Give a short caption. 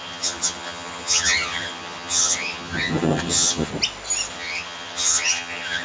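Many short, overlapping bird chirps and calls from a mixed flock of rainbow lorikeets, a scaly-breasted lorikeet and noisy miners feeding on the ground, with a couple of brief low thumps.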